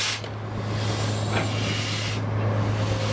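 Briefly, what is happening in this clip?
Steam locomotive NZR Jb 1236 moving slowly while shunting.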